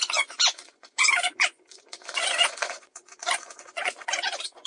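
Irregular squeaking and scraping in short bursts as parts are worked into place by hand inside a plywood RC boat hull.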